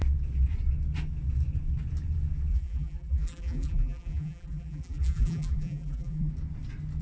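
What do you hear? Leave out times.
Funicular car running along its inclined track, heard from inside the cabin.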